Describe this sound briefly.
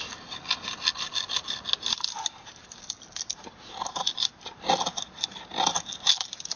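A Lionsteel SR-1 knife's D2 steel blade cutting into a wooden board in repeated forceful strokes, giving irregular sharp cracks and scrapes as the edge bites and wood chips break away.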